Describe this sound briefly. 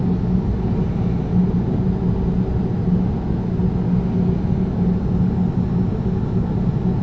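Steady low machine drone: a constant hum with a hiss over it that does not change.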